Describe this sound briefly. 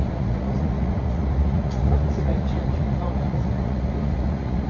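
Elizabeth line Class 345 train running through a tunnel, heard from inside the carriage.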